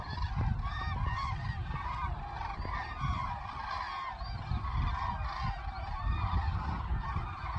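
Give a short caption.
A flock of common cranes calling in flight: many overlapping trumpeting, bugling calls in a continuous chorus.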